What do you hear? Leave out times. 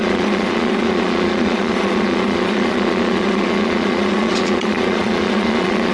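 A steady engine-like hum runs throughout, with a few faint knocks.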